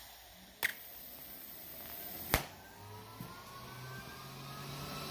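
TIG torch being scratch-started on a steel welding table to get the argon flowing: a hiss that fades in the first second, then two sharp clicks about a second and two and a half seconds in, the second louder, followed by a steady faint hiss with a faint rising whine.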